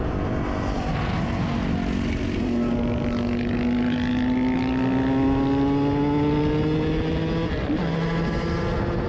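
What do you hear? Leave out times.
KTM SX 125 two-stroke motocross bike engine running on the road at a steady cruise.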